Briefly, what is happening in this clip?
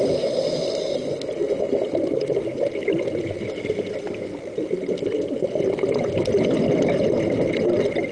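Scuba diver breathing through a regulator underwater.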